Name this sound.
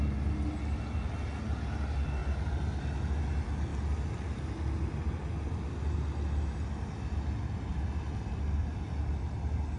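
background rumble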